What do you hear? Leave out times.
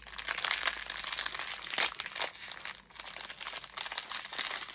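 Packaging crinkling and crackling as it is handled and pulled open, irregular throughout.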